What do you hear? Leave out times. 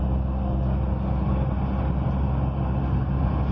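Dubai Metro train running along the elevated track, heard from inside the carriage: a steady low hum and rumble.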